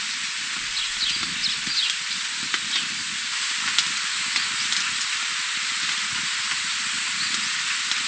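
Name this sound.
ambience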